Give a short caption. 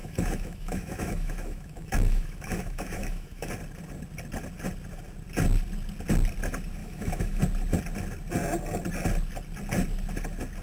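Water slapping and rushing against a Sunfish sailboat's hull, heard through a waterproof camera housing mounted on the boat.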